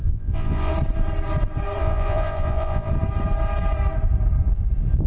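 Air horn of the lead diesel locomotive, a BNSF SD70MAC, sounding one long chord blast of about three and a half seconds, over a steady low rumble.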